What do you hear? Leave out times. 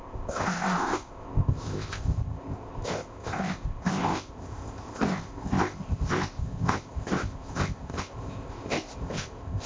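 Woven plastic sack wrapping being slit and torn open with a blade.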